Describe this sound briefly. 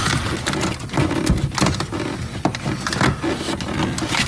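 Rubber vent hoses being handled and routed through a side-by-side's engine bay: scattered rustling and rubbing with light, irregular clicks of hoses against plastic and metal parts.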